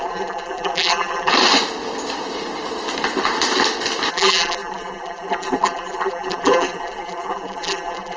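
Wrapping paper crinkling and tearing as a dog pulls it off a present with its teeth: irregular rustles and rips, with a few louder tears and one sharp snap about two-thirds of the way through.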